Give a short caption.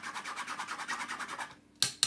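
Spoon scraping around the mesh of a metal strainer, pressing blended cucumber juice through it to strain out the fibre.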